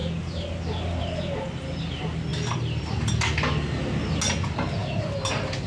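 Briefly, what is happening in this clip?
A few sharp clicks and taps from hands fitting parts back onto a motorcycle's cylinder head after a spark plug change. Chickens cluck in the background over a low steady hum.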